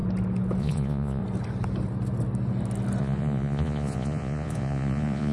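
A boat motor running at a steady speed, an even low hum.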